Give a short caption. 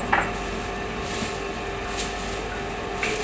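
Butcher's knife cutting and scraping raw pork away from the bone on a cutting table, with a few sharp knocks.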